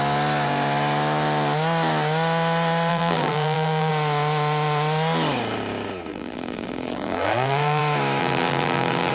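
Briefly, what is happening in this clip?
Two-stroke chainsaw cutting at full throttle into a large tree trunk, making the level gunning cut of a conventional undercut.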